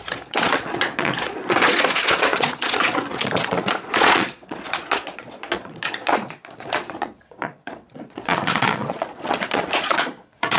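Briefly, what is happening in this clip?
Stiff clear plastic blister packaging crackling and clicking rapidly as small porcelain toy tea-set pieces are worked out of it, with now and then a light clink of ceramic.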